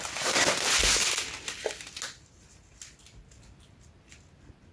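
Plastic packaging crinkling as a strip of sealed bags of diamond-painting drills is handled, for about two seconds, then a few faint ticks.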